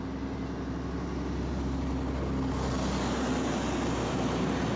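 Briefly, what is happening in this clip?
Boeing 787-10 jet engines at takeoff thrust: a continuous rushing jet noise with a low steady drone.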